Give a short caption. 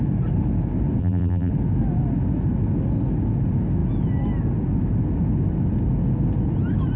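Steady low rumble of a Boeing 737-900ER's cabin on approach: engine and airflow noise heard from a window seat over the wing.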